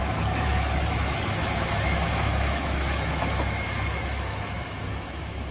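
Diesel engines of a HOT7000 series diesel multiple unit running under power as the train pulls away, a steady low drone mixed with wheel and rail noise that fades gradually near the end.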